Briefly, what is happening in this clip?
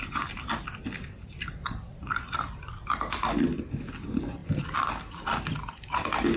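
Hard clear ice cubes being bitten and chewed.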